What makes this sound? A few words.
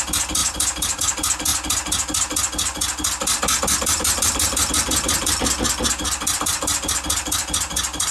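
model diesel engine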